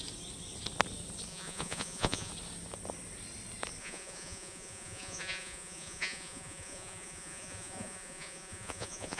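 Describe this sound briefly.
Steady high-pitched insect chirring in the background, with scattered short clicks and knocks.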